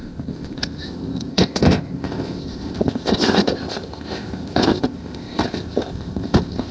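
Scattered splashes and light knocks as a landing net is worked in the water beside an inflatable fishing boat, over steady lapping water.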